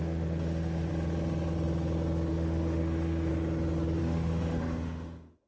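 Single-engine bush plane's piston engine and propeller droning steadily in flight, heard from inside the cockpit. It fades and cuts off about five seconds in.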